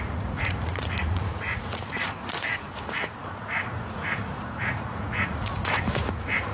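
Ducks quacking in a steady series of short calls, about two a second, with two sharp clicks, about two and six seconds in, over a steady low rumble.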